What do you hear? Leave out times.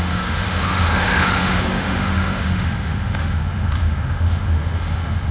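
Car cabin noise while driving slowly along a wet street: a steady low rumble of engine and road.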